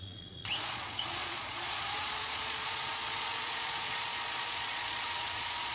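A 5-inch angle grinder's electric motor, running with a newly fitted armature and carbon brushes and with its gear head off, switches on about half a second in. Its whine rises quickly, then holds steady at full speed. The motor runs smoothly, without sparking.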